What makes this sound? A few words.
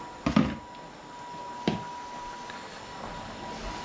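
water tap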